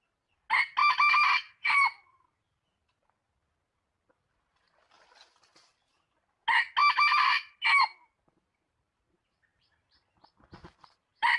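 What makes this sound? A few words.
junglefowl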